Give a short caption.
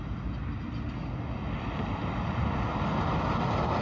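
Heavy trucks and a bus driving past one after another on the road.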